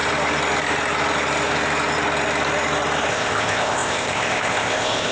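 Truck-mounted water-well drilling rig working the hole: a steady heavy drone from its engine and air compressor under a loud hiss of air and dust blasting out of the borehole.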